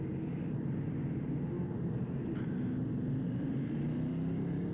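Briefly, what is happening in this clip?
Motorcycle engines running with a steady rush of wind and road noise on a helmet camera.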